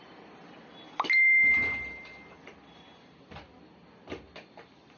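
A metal object struck once, ringing with a clear tone that fades over about a second and a half, followed by a few light clicks.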